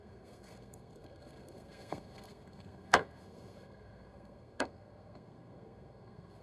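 Three short, sharp knocks spread over a couple of seconds, the middle one much the loudest, over a faint steady background hiss.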